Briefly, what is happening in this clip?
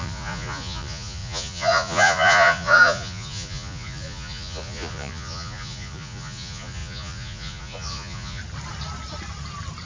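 Shallow water running and trickling steadily over a concrete pen floor.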